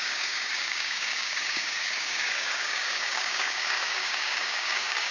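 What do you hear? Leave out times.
Chicken legs deep-frying in a pot of hot oil: a steady sizzle of bubbling oil.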